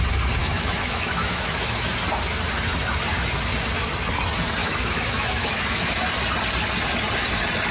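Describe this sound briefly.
Garden hose spraying water into a pond liner to fill it, splashing into shallow water with a low hum underneath.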